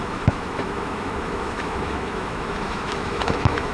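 Boot striking a rugby ball in a kick at goal: one sharp thud near the end, the loudest sound, with a lighter knock about half a second in, over a steady background hiss.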